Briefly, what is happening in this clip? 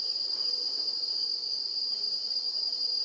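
A steady, high-pitched drone of insects, unbroken and even in level.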